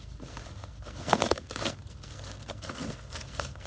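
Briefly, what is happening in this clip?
Plastic packaging and a cardboard box crinkling and rustling as a Great Dane tears into the package with her mouth and pulls the plastic bag out.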